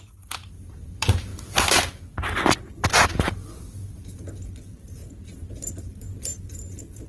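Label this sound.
impact driver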